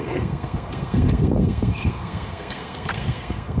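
Wind buffeting the microphone and handling rustle as the handheld camera moves, with a louder muffled rumble about one and a half seconds in.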